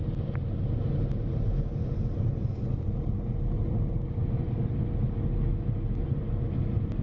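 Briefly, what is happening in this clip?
Claas Lexion combine harvester running at work, heard from inside the cab: a steady low drone with a constant hum.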